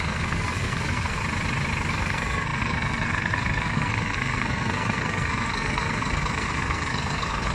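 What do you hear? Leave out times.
Scania G440 truck's diesel engine idling steadily.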